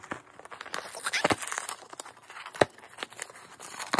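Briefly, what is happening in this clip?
A small Corgi–Chihuahua mix dog tearing and chewing apart a corrugated cardboard mailing box, with irregular bursts of ripping and crumpling cardboard.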